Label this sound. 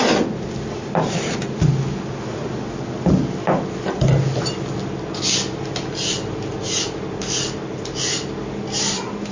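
kitchen knife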